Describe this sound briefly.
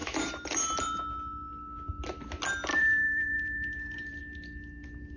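Poodle pawing the keys of a child's toy xylophone.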